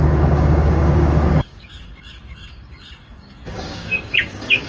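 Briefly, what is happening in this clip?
Steady, loud drone of an airliner cabin in flight.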